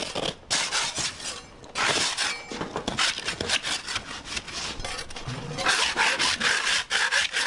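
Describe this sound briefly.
Hand scraper scratching and rasping old, disintegrating carpet padding off a concrete subfloor in uneven strokes.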